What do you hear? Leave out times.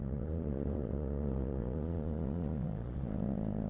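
Motorcycle engine heard from the rider's seat while riding, its pitch climbing as it accelerates and stepping down at gear changes or easing off, several times over, with steady cruising stretches between.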